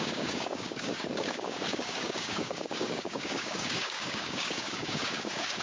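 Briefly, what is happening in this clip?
Sea water washing and splashing around rocks at the water's edge, with wind buffeting the microphone in a steady, loud rush.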